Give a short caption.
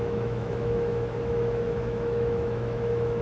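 Steady background hum holding one constant pitch over a fainter low hum, unchanging throughout.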